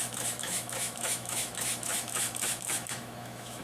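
Plastic trigger spray bottle pumped rapidly, about four quick hissing sprays a second, misting soapy water onto a surface to wet it for a vinyl decal; the spraying stops about three seconds in.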